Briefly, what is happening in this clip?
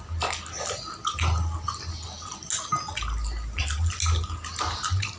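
Eating by hand from a curried snapper head: wet smacks, sucking and squelching of fingers and mouth in yellow curry gravy, many short clicks in an uneven run over dull low thuds.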